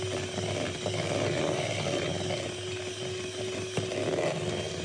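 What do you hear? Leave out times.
Electric hand mixer running at a steady speed, its beaters whipping butter icing and knocking and scraping against the sides of the bowl.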